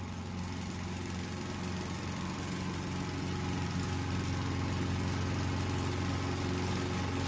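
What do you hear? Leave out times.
A Honda HR 214 lawn mower's 118 cc Honda GXV120 four-stroke single-cylinder engine runs at a steady speed with its blade spinning.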